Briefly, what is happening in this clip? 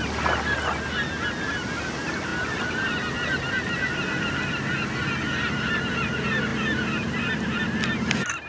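A flock of birds calling over and over in short, wavy calls.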